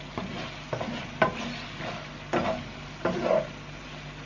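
Wooden spatula stirring and scraping sautéed bitter melon, pork and egg in a nonstick frying pan, about five uneven strokes, over a steady sizzle of frying.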